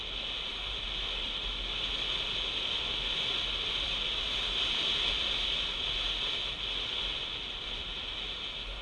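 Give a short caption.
Wind noise on the camera of a motorcycle riding a dirt track.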